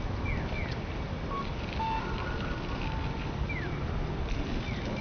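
City street noise: a steady low rumble of traffic, with pairs of short falling chirps every few seconds and a few brief beeps.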